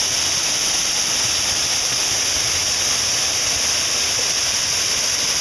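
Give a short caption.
Small waterfall pouring over rocks and splashing into a shallow pool: a steady rush of water with a strong high hiss.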